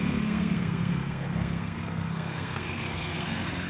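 A motor vehicle engine running with a steady low hum that fades after about a second and a half, over steady background noise.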